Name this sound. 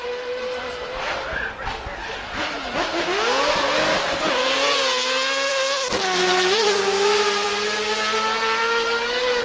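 rotary engine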